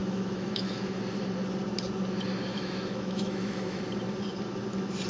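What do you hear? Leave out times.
Steady low background hum with a few faint, short clicks and rubs as a small 3D-printed plastic figure is turned over in the hands.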